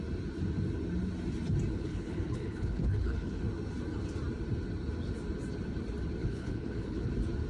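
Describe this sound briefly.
Low, steady rumble inside a double-decker bus heard from the upper deck.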